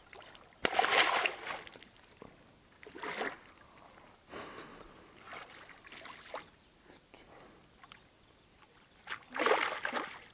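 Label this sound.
fish splashing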